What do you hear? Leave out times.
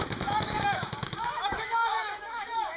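Paintball markers firing in rapid strings of shots, with brief lulls, mixed with players' shouted calls.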